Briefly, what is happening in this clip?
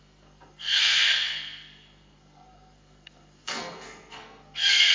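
Goffin's cockatoo biting and working at a piece of board with its beak: a run of sharp clicks, taps and cracks.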